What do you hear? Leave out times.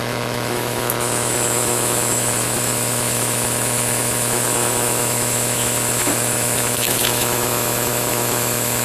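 Steady electric hum.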